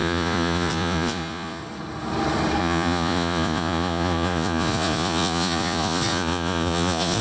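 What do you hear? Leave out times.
Flail mower head on a Bobcat compact excavator's arm running and shredding woody brush, over the excavator's diesel engine.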